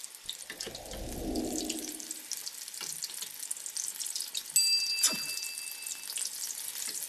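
Hot oil sizzling and crackling steadily as batter-coated mushroom pieces deep-fry, with more pieces dropped in by hand. A low swell of sound rises and fades about a second in, and a steady high tone sounds for about a second and a half a little past the middle.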